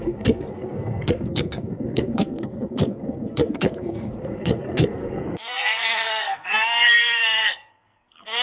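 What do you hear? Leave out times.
A run of animal sounds with hard cuts.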